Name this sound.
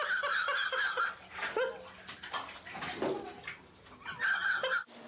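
bath water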